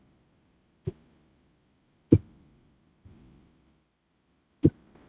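Four sharp, short clicks or taps at uneven intervals: three about a second apart, then a longer gap before the fourth. A softer, brief rustle comes between the third and fourth.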